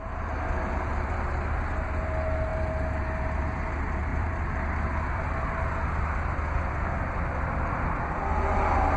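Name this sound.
traffic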